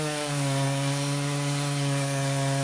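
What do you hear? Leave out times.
Stock Husqvarna 359 two-stroke chainsaw with a 36-inch bar cutting very hard oak at full throttle. The engine's pitch mostly holds steady.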